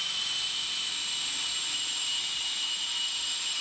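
Makita 18V brushless cordless drill running steadily as its bit bores through quarter-inch aluminium plate, with a high whine that drops slightly in pitch over the seconds.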